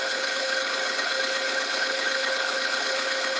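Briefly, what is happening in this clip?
Oil friction-test machine running: its electric motor turns a steel roller against a loaded test sample in hot engine oil, giving a steady mechanical whine with metal-on-metal rubbing under load.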